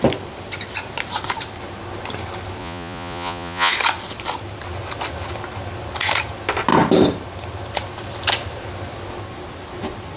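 Scissors snipping a piece off a sheet of glue dots, with a few sharp snips and small clicks of handling on a tabletop, the loudest near the middle.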